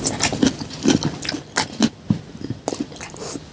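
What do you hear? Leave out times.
A person eating by hand, chewing and crunching mouthfuls of food with wet mouth clicks and smacks, irregular, with an occasional louder crunch. A faint steady low hum lies underneath.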